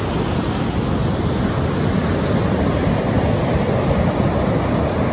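Ocean surf breaking and washing up a sandy beach, heard as a steady, even wash of noise, with some wind on the microphone.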